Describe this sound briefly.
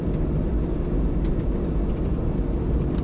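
Steady low rumble of an Airbus A321's engines at low thrust, heard inside the cabin while the airliner taxis. A couple of engine tones run through it and slowly drop in pitch.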